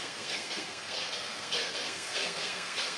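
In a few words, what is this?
steam locomotive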